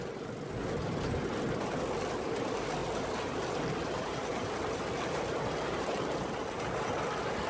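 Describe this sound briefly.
Off-road buggy driving over a rough dirt track, heard from on board.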